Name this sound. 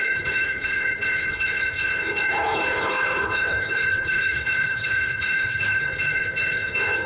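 train horn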